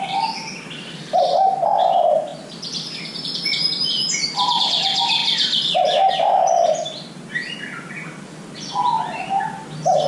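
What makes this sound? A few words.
dove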